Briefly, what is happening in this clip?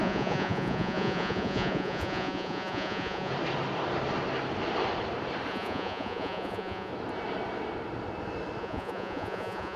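Boeing 767-300ER airliner's twin turbofan engines at approach power, a steady jet rush with a faint fan whine.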